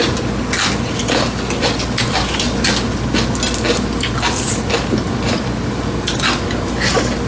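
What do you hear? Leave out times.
A person chewing crunchy food, a string of small crisp crunches.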